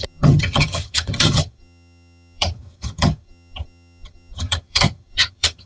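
An irregular run of short clicks and knocks from hard objects being handled, with a louder cluster of knocks in the first second and a half, then sparse lighter clicks.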